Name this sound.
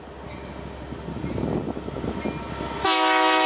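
train horn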